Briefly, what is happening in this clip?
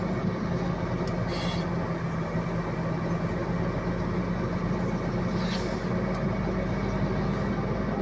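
Diesel engine of an Iveco boom truck running steadily as the truck drives along, heard from inside the cab. It is a steady drone with a low hum that shifts slightly in pitch.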